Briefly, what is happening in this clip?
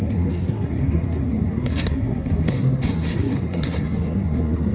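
Short, dry scratching and rustling ticks as fingers handle thin insulated hookup wires and twist their stripped copper ends together, over a steady low background rumble.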